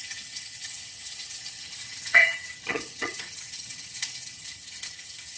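Chopped vegetables with ginger paste sizzling in hot oil in a metal kadai while a spoon stirs them, a steady frying hiss. A sharp metallic clink, the loudest sound, comes a little before halfway, followed by a few lighter knocks of the spoon.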